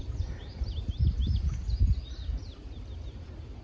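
A small bird singing a quick run of high chirps for the first few seconds, over a low outdoor rumble with a couple of soft low thumps, the strongest about two seconds in.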